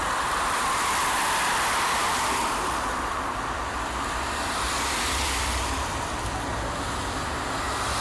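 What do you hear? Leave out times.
Boeing 787 Dreamliner's two Rolls-Royce Trent 1000 turbofans at takeoff thrust during the takeoff roll.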